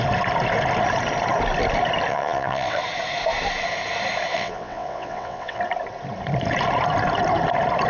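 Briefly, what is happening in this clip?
Scuba diver breathing through a regulator underwater: slow hissing inhales alternate with louder bursts of exhaled bubbles, about four breath cycles.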